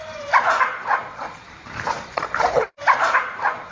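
A dog barking repeatedly in short, sharp barks, with a sudden break a little under three seconds in before the barking resumes.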